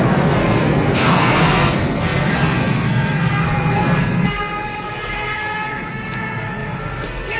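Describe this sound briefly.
Film soundtrack of a small jet aircraft in flight.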